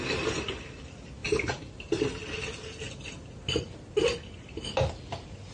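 Distilled water poured from an upturned plastic bottle into a plastic bottle of lemon-peel alcohol, heard as faint, irregular glugs and gurgles.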